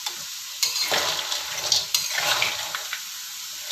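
Metal spatula scraping and scooping crisp-fried taro cubes in a wok of hot oil, the cubes clattering against the pan for about two seconds over a steady sizzle. The dry rattle is the sign that the taro is fried crisp.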